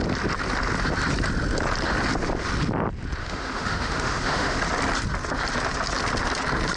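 Wind rushing over the microphone of a mountain bike descending a trail fast, with the bike knocking and rattling over rough ground. The rush drops briefly about two and a half seconds in.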